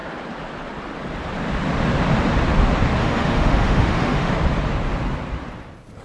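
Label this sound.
stream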